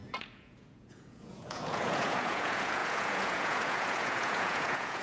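A single sharp click of snooker balls, then the arena crowd applauding for about three and a half seconds until the sound stops abruptly.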